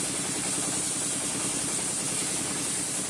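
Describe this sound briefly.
Wet sandblaster blasting: a steady, loud hiss of the water-and-sand jet leaving the nozzle, over an engine running steadily at an even pitch.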